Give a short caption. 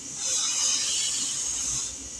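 Steam iron releasing shots of steam onto fabric.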